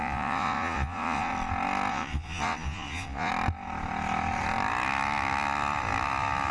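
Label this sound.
ATV engine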